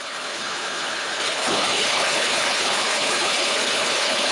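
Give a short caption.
A Festool TS 55 track saw and its attached dust extractor running, a steady motor drone with one held tone.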